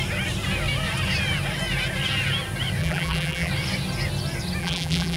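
A troop of monkeys chattering and squealing, with many short high calls overlapping.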